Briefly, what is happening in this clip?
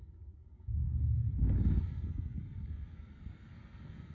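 Buried blasting charges detonating to excavate a canal.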